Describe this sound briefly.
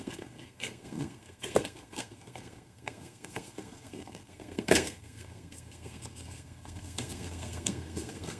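A Marvel Legends action figure's cardboard box and plastic packaging being opened by hand.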